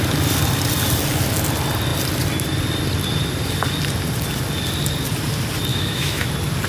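Steady low outdoor rumble, with a few faint clicks and scrapes of gravel as long-tailed macaques move and forage on pebbly ground, the clearest click about four seconds in.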